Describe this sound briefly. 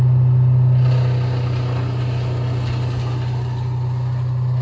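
A large engine running steadily at idle.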